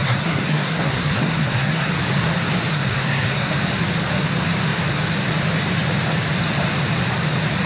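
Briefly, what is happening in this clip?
Steady rush of river water, an even noise with no breaks.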